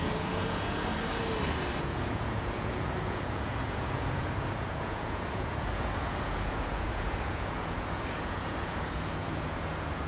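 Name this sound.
traffic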